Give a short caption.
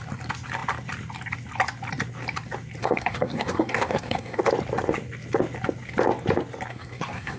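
Shar-pei–pit bull mix dog eating a moist mix of shredded chicken, vegetables and broth-cooked rice from a plastic bowl.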